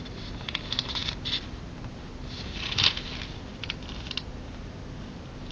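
Thin book pages being handled and turned: soft papery rustles in a few scattered bursts, the loudest about two and a half seconds in.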